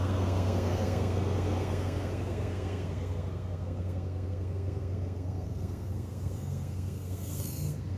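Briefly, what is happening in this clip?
Diesel engines of a GWR Class 43 High Speed Train power car running steadily as the train moves slowly past.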